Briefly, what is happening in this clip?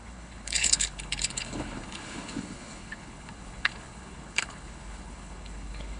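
A broken car key with a plastic fob being handled: scattered sharp clicks and short jangling rattles.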